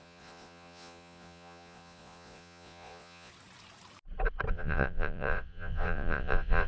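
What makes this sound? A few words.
water slide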